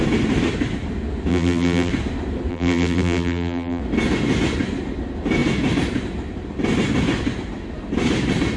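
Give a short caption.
Oil train of tank cars rolling past close by.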